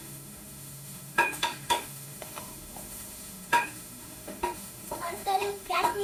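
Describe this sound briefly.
A metal spoon stirring fried potatoes in a kadai of hot oil.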